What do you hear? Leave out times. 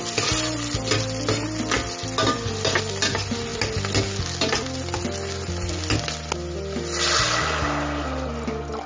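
Garlic, ginger and spring onion sizzling in hot oil in a stainless steel saucepan, with the metal ladle and spatula clicking and scraping against the pan as they are stirred.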